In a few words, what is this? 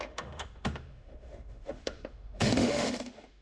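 power screwdriver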